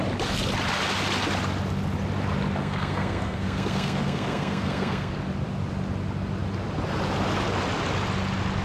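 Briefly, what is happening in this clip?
Small waves washing up onto a sand beach in repeated surges, with wind buffeting the microphone. A steady low hum runs underneath.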